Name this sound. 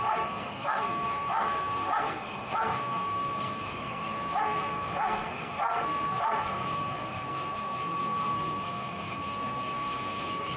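cricket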